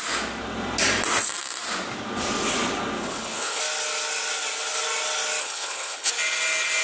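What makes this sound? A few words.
welder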